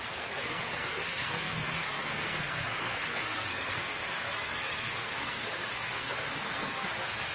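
Steady rushing noise of running or splashing water, even and unbroken throughout.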